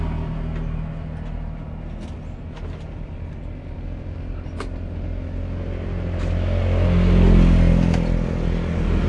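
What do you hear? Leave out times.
Motor vehicles passing one after another on a road, each swelling and fading as it goes by.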